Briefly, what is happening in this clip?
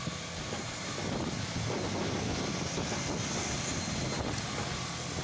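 A John Deere tractor's diesel engine runs under load as it pulls a Horsch Terrano 4 MT cultivator. Over it comes the steady clatter and rattle of the cultivator's tines and packer roller working through stubble and soil.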